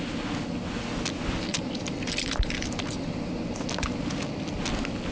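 Foley handling sounds: scattered small clicks and rustles with one heavier knock about two seconds in, over a steady low hum.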